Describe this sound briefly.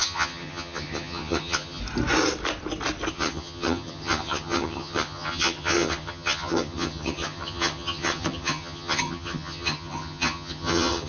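Close-up eating sounds of noodles in chili-oil broth.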